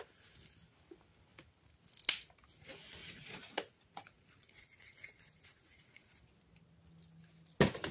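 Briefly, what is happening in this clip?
Metallised plastic Cheetos snack bags crinkling and tearing as they are handled and pulled open.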